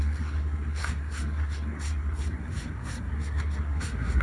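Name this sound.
paintbrush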